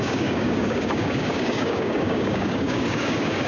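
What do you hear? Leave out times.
CN double-stack intermodal train's container-laden well cars rolling past close by, a steady loud rumble with the wheels clicking over the rails.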